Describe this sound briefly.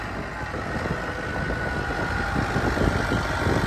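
Kubota M9540 tractor's diesel engine running and revving up and down under load as its front loader works a pile of sugar beets.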